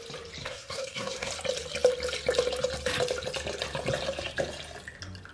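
Homemade spirit poured from a glass bottle into a glass blender jar: a steady stream of liquid splashing and gurgling, tapering off near the end.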